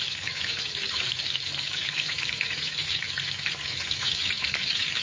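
Green chillies with cumin and mustard seeds sizzling steadily in hot oil in a metal pot, with a dense crackle running through the hiss: the tadka (tempering) stage.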